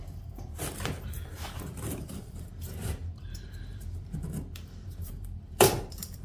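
Utility knife scraping along a vinyl flooring plank in a few short strokes. Then the plank cracks sharply as it is bent and snapped along its score lines: once about five and a half seconds in, again about a second later, and loudest near the end as the notched piece breaks free.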